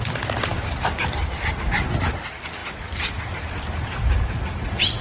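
Miniature Schnauzer puppies whimpering and squeaking in short, high cries, most of them in the first couple of seconds, with one more high squeak near the end.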